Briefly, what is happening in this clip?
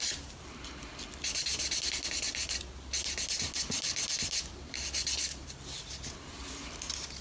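Pine slicking stick rubbed rapidly back and forth along the edge of a leather strap, burnishing it so the fibres mat down slick and shiny.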